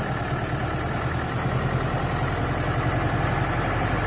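Safari jeep's engine running steadily.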